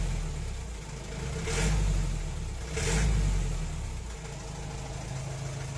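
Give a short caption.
Mahindra CJ3B Jeep's DI diesel engine running just after its first start following a month of standing.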